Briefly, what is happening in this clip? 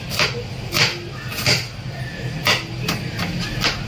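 Chinese cleaver chopping garlic on a plastic cutting board.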